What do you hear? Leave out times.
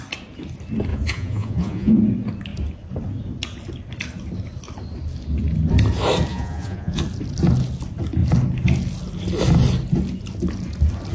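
Close-up eating sounds: wet chewing and lip smacking with irregular clicks, from rice and curry being eaten by hand.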